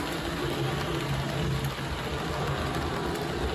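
Rivarossi HO-scale model train, an E646 electric locomotive with passenger coaches, running on the track: a steady rattle of wheels on rails with a faint low hum.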